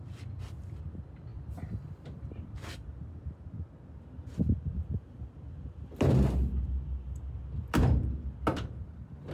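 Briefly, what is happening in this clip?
Steel cab door of a 1948 Ford F1 pickup being swung shut against its frame: four loud, irregularly spaced thunks, with lighter knocks and latch clicks between. The door is being test-closed while its hinges are adjusted, because it sits out of line with the cab.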